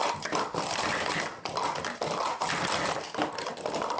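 Plastic sport stacking cups being rapidly stacked and unstacked on stack mats: a fast, continuous clatter of cups clicking against each other and tapping down on the mat.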